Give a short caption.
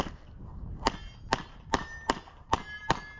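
Semi-automatic pistol firing in strings of sharp shots, often in quick pairs, with short pauses between strings. Low rumbling noise fills the gaps between some strings.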